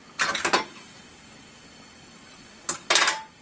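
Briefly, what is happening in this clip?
Metal clicks and rattles from the journal compartment of a restored brass National Cash Register Model 542 as its cover is handled.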